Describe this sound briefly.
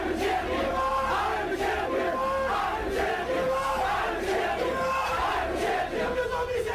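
A large crowd shouting and cheering.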